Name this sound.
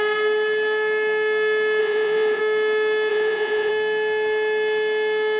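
civil defense siren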